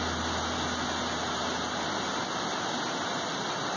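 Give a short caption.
River water rushing steadily, an even loud hiss.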